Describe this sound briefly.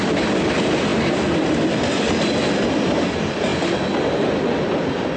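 Freight cars rolling past close by: a steady rumble of steel wheels on the rails with a clickety-clack over the rail joints.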